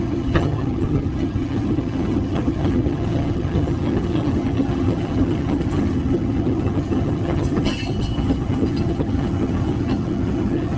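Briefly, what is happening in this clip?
Komatsu PC130F-7 hydraulic excavator's diesel engine running at a steady pitch as the machine moves through shallow river water.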